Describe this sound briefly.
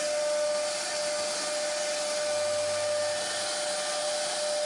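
4.5 kW spindle of a CNC router running at high speed, its bit routing a profiled groove into a wooden board: a steady high whine over a continuous hiss of cutting.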